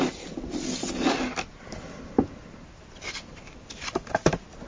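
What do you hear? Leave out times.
Clear plastic CD jewel case being handled and a folded paper poster being taken out.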